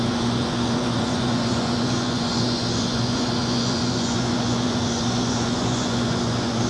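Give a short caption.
Steady mechanical hum with a low, constant tone, from an air-conditioning unit running outside the building.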